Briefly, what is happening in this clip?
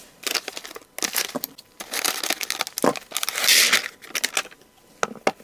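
Clear plastic storage boxes and plastic snack pouches being handled: scattered sharp clicks of snap-latch lids and the crinkling of pouches.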